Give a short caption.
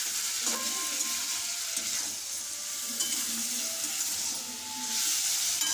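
Food frying in hot oil in a pan, sizzling with a steady loud hiss while it is stirred.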